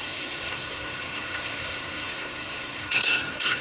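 Bread frying in garlic butter in a nonstick pan, a steady, quiet sizzle. Near the end come two brief utensil clinks.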